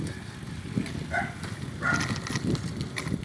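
Wind buffeting and road rumble on a bicycle's handlebar-mounted camera while riding, with scattered rattling clicks from the bike.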